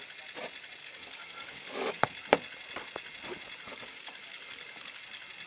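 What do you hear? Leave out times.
Sony CDP-M19 CD player's transport running: the disc spinning over the laser pickup with a steady high whine, broken by a handful of irregular clicks and knocks.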